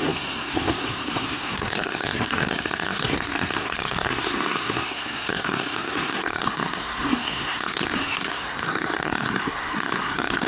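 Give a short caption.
Rattling, crackling clatter from a bicycle-mounted camera and bike as they roll over a paved bike path: irregular clusters of sharp clicks over a steady rushing noise of tyres and wind.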